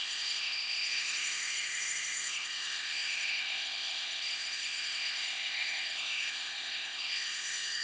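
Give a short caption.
Electric sheep-shearing clipper (ST-777, 650 W) switching on and running steadily, its motor giving a steady hum under a high, shifting buzz as the cutter and comb work through a sheep's fleece.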